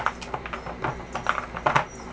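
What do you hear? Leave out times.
A puppy working a plastic dog puzzle feeder with its nose and paws.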